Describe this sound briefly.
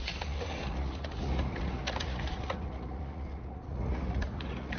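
Handling noise from a plastic Oreck vacuum cleaner: scattered light knocks, clicks and rattles of its casing, hose and strap as it is turned over by hand, over a steady low rumble.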